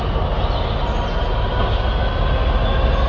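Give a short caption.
Diesel freight locomotive approaching with its train, a low engine rumble growing slightly louder while its engine note climbs slowly.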